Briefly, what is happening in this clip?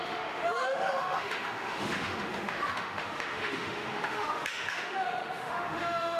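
Ice hockey rink sounds: indistinct shouting voices mixed with repeated thuds and slams of pucks and players hitting the boards, in a large reverberant arena.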